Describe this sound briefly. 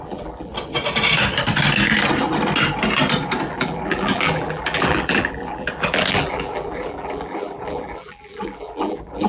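Plastic balls rolling along the plastic tracks of a block-built marble run, a steady rolling rumble broken by four spells of rapid clattering and knocking as they drop down the stair-like steps and hit the chutes.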